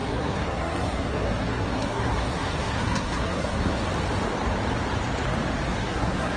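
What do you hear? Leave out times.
Steady road traffic noise from cars on a wide multi-lane city road: a continuous even rumble with no single vehicle standing out.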